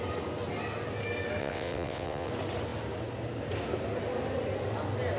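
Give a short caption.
Steady hubbub of background voices in a busy fish market.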